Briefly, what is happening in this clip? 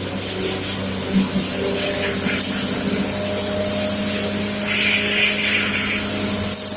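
Workshop machinery humming steadily, with bursts of compressed air hissing from an air blow gun.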